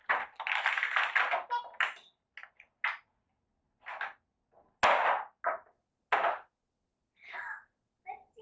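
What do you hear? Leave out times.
A child talking in short bursts, mixed with handling noise as a small cardboard box is opened.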